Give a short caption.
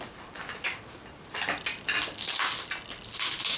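Close-up eating sounds.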